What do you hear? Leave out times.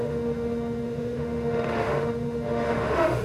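Claas Dominator combine harvester with its threshing drum choked with straw, engaged again.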